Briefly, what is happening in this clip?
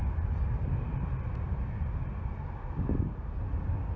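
Jet airliner's engines heard from a distance as it moves along the runway: a steady low rumble with a faint whine above it.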